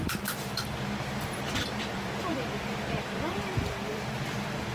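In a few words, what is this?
plastic toy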